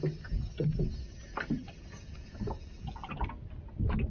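Irregular knocks and bumps of a small open boat on the sea, with water against the hull, while a hooked fish is fought on a bent rod and spinning reel. The loudest knocks come just after the start and about four seconds in.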